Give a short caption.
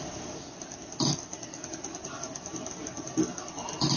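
Three faint clicks of keys pressed on a Corsair Strafe RGB mechanical keyboard with Cherry MX Red switches, the first and last doubled, with a faint fast ticking in between.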